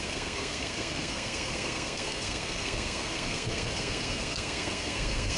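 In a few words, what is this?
background noise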